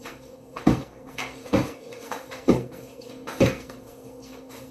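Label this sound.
knocks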